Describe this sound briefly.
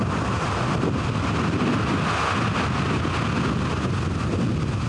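Loud storm wind buffeting the microphone over rough surf breaking and washing against the shore.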